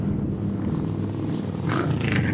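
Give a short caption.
A procession of cruiser and touring motorcycles riding past one after another, their engines running in a continuous low drone that swells several times as nearer bikes go by.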